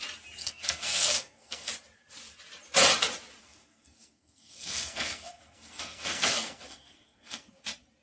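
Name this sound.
newspaper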